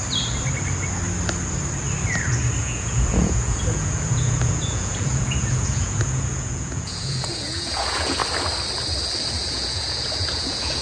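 Riverside ambience: a steady high insect drone over the low rush of the river, with a few faint bird chirps. About seven seconds in, the insect drone abruptly shifts to a different pitch.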